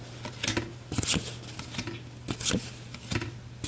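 Pokémon trading cards being flipped through in the hand, each card slid off the front of the stack: six or so brief, quiet swishing snaps spread across the few seconds.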